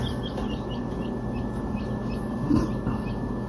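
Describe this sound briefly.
Newly hatched quail chicks peeping faintly in an incubator, short high cheeps repeating over a thin steady tone.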